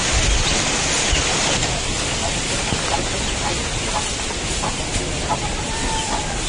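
Chickens clucking faintly, with a few short clucks and one brief call in the second half.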